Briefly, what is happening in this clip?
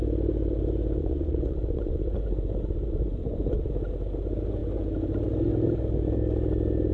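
Honda NC700's parallel-twin engine running at low speed on a gravel dirt road, with the clatter of stones under the tyres.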